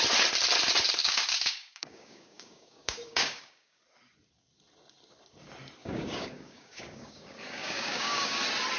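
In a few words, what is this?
fireworks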